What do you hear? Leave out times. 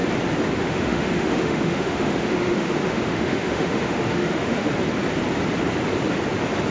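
Stream water pouring over a small rocky waterfall into a cascade: a steady rushing of white water with no break or change.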